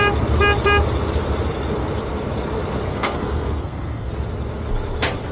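A vehicle horn toots three times: one longer toot, then two short ones about half a second in. A steady low noise runs under it, with a couple of faint clicks, and cuts off suddenly near the end.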